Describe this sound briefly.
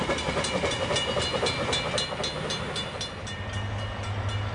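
Metra bilevel commuter train cars rolling past at speed, the wheels clicking rapidly and regularly over rail joints over a steady rumble.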